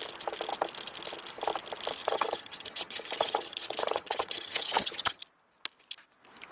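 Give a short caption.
Electric scooter riding, with a motor whine that slides down in pitch and later rises again as the speed changes, over a steady rush of wind and tyre noise.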